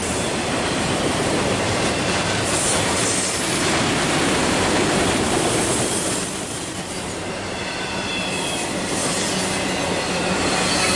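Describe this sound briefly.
Empty autorack freight cars rolling past at close range: a steady rumble and clatter of steel wheels on rail, with wheel squeal coming and going.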